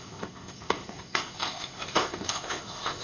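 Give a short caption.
Irregular light clicks and knocks of a circuit board being handled and shifted against the plastic rear housing of a TV monitor.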